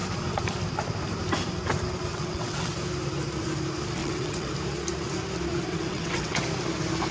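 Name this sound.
ambience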